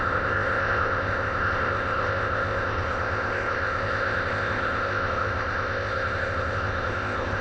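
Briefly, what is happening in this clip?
Paramotor engine and propeller running steadily at a constant cruise throttle in flight, an even drone that neither rises nor falls.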